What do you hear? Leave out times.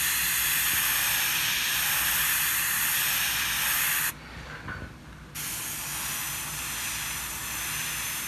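Light scratches and taps of chalk drawing lines on a wall.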